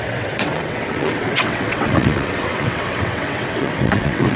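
Three sharp clicks, with handling knocks and scrapes in between, from a hand tool and nuts on the mounting bracket of an air cooler's fan motor as the motor is unbolted, over a steady background hum.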